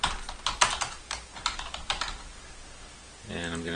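Typing on a computer keyboard: a quick run of key clicks that thins out after about two seconds.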